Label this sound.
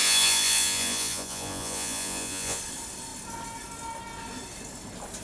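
train wheels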